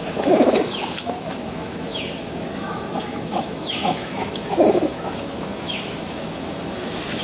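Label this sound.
monkey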